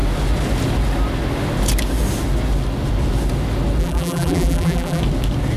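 Steady low rumble of a vehicle driving on a snow-covered highway: tyre and road noise mixed with wind, with a couple of brief clicks about one and a half seconds in.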